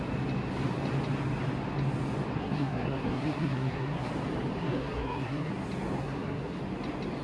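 R142 subway train running past along the station platform: a steady rumble with a low hum and faint, irregular clicks, easing off slightly near the end.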